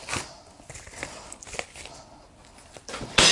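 A yellow paper padded mailer being cut open with a knife: faint scrapes and clicks, then near the end a loud half-second rip and rustle of paper as the envelope is torn open.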